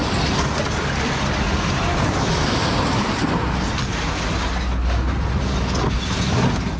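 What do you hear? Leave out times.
Heavy rain falling steadily.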